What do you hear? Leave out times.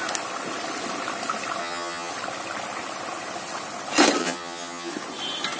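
Hot oil sizzling steadily in an iron kadai as batuk fritters deep-fry and are lifted out on a slotted spoon.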